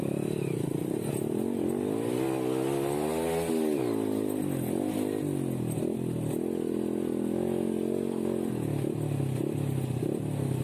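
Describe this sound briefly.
Honda Win 100 single-cylinder four-stroke motorcycle engine running while riding a rough dirt trail.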